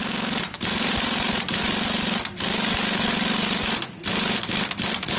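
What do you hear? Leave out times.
Impact wrench hammering on a large nut at a truck's wheel hub, in long trigger bursts broken by brief pauses.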